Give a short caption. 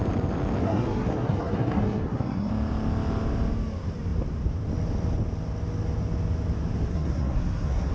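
Kit car's engine and exhaust, heard from a camera at the rear beside the rear tyre.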